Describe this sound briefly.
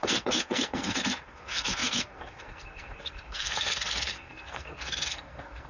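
Sticky lint roller rolled back and forth over a cloth garment, making a dense crackling in runs of strokes with a few short pauses.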